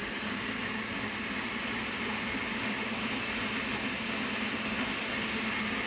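Countertop blender running steadily at high speed, blending apple and yam into a smooth juice.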